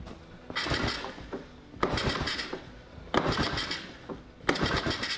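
ATV engine being pull-started by its recoil starter rope, four pulls about a second and a bit apart, each a short burst of the engine cranking over without catching yet. The carburetor has been primed with carburetor spray to see whether it will fire.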